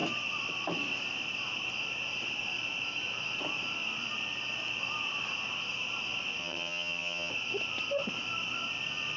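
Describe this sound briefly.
Steady, unbroken chorus of night crickets. A few short, sharp taps and knocks from the puppies playing on the wooden deck.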